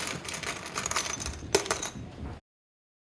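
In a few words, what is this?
coins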